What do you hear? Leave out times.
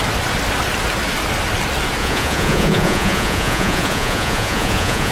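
Heavy rain falling steadily.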